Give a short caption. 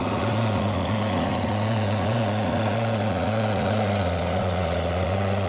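John Deere row-crop farm tractor's diesel engine running at a steady low speed, its pitch unchanging, as it comes close with a weight-transfer sled in tow.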